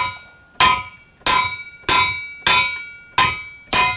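A hammer striking mixed Tannerite on a steel plate, seven hard blows about every two-thirds of a second, each leaving the steel ringing. The binary explosive is being crushed by impact and does not detonate.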